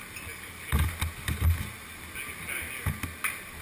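A few dull thumps and knocks over a low rumbling background: a cluster about a second in, the loudest near the middle, and two lighter ones about three seconds in.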